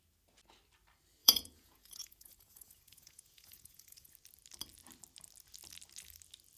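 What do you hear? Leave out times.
Kitchen handling sounds, tableware and utensils clinking.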